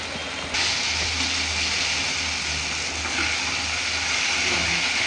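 Onion-tomato masala sizzling in a kadai as it is stirred with a metal slotted spatula; the sizzle turns suddenly louder and brighter about a second in and then holds steady, over a low steady hum.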